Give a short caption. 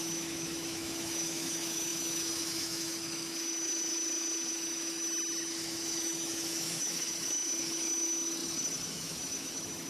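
Insecticide fogging machine running steadily while spraying mist: a blower-like hiss with a steady low hum and a high whine.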